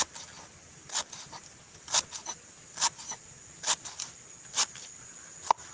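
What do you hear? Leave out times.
Large kitchen knife chopping on a wooden cutting board as turmeric leaves are sliced.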